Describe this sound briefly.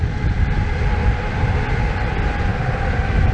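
Electric skateboard on the move: a low rumble of the wheels on asphalt and wind on the microphone, with the whine of its direct-drive motors drifting slowly up and down in pitch with speed.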